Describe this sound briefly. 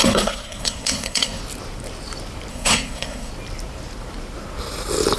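Plastic utensils clicking and scraping against a large glass bowl as pho noodles and broth are stirred.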